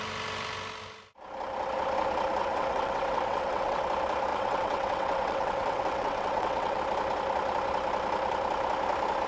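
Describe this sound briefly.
A warm truck diesel engine idling steadily, heard up close.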